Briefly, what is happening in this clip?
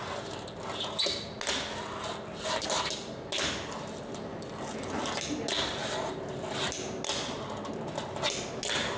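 Fingerboard doing flatground tricks on a polished stone tabletop.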